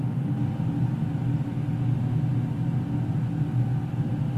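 Steady low-pitched hum with no breaks or clicks, the background drone of the recording.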